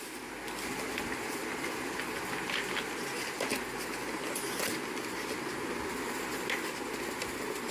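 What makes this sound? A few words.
cardboard packaging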